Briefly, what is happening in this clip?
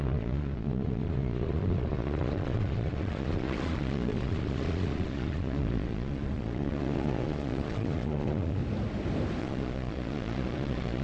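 A ferry's engine runs with a steady low hum, over a continuous wash of churning water and wind on the microphone.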